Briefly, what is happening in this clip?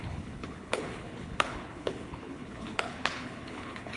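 Baseballs smacking into leather gloves during a game of catch.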